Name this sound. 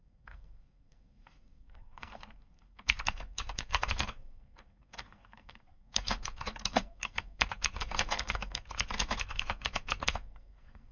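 marker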